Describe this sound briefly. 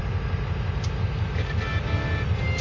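EMD diesel locomotive starting up.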